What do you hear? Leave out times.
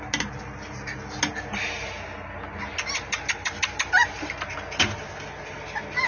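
Pit bull puppies whining.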